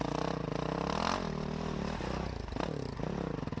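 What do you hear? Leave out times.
Enduro dirt bike engine heard from the rider's helmet, revs rising and falling with the throttle over rough ground.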